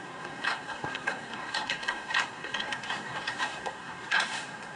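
Irregular light clicks and taps of hard plastic as wire connectors are plugged together and parts handled on an RC snow blower chassis, with one sharper click about four seconds in.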